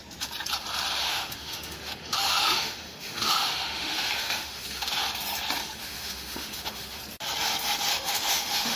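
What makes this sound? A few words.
concrete screed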